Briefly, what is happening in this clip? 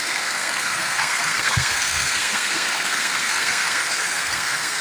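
Heavy rain pouring down onto a bare, waterlogged dirt yard: a steady, even hiss.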